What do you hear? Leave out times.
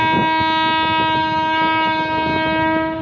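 Indian Railways electric locomotive air horn sounding one long, steady blast.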